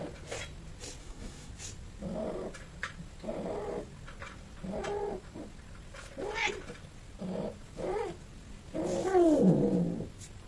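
Persian cats mating, with a cat yowling in short pitched calls about once a second. Near the end comes one longer, louder yowl that falls in pitch.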